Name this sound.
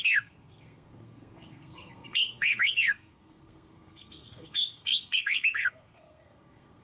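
bulbul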